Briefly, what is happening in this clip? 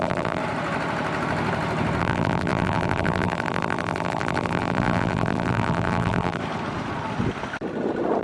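Single-cylinder diesel engine of a two-wheel walking tractor running under load, a fast, even chugging, as it pulls a loaded cart through deep mud.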